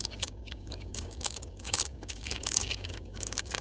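Pine cone scales being snapped and torn off with needle-nose pliers: an irregular string of sharp cracks and crunches.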